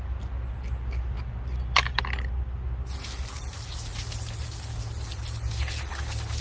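A short clatter about two seconds in, then a garden hose spray nozzle is switched on about a second later and runs as a steady hiss of water, spraying over a whole white bass on a cutting board to rinse it.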